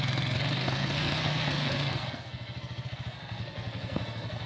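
Honda Rancher ATV's single-cylinder four-stroke engine revved hard for about two seconds, then easing back to a lower run. The quad is stuck fast in a gully, so the engine is working under load without getting it free.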